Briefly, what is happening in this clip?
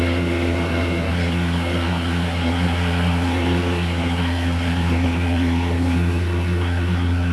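Case IH Steiger 500 tractor's diesel engine running at a steady working speed while pulling a field cultivator, heard from inside the cab as a steady low drone.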